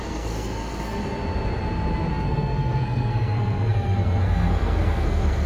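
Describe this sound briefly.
Horror soundtrack swell: a low rumble that builds steadily in loudness, with held tones slowly falling in pitch.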